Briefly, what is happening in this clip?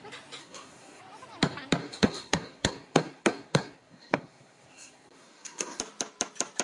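A wooden mallet strikes a steel chisel driven into a hardwood beam, chopping out a mortise between drilled holes.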